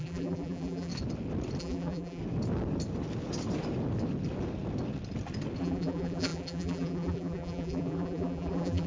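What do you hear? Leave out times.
Wind rushing over a helmet camera's microphone as a mountain bike rolls down a rough dirt trail, with scattered sharp clicks and rattles from the bike over rocks and gravel.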